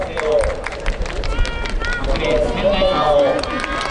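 A voice over the stadium public-address system introducing the relay runners lane by lane, with scattered sharp claps from the stands.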